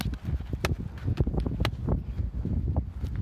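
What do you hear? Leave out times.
Padded practice swords knocking against each other and a round shield in sparring: sharp, irregular knocks scattered throughout, with footsteps scuffing on dry ground over a constant low rumble.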